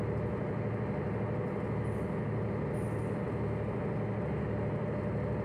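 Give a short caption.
Engine of the Hakone sightseeing cruise ship Victory running steadily under way, heard from inside the passenger cabin: a constant low drone with a regular throb underneath.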